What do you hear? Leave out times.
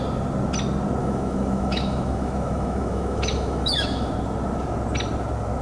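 Woodpecker calling.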